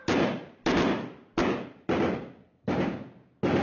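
Six gunshots fired one at a time, about half to three-quarters of a second apart, each sharp crack trailing off in a short echo.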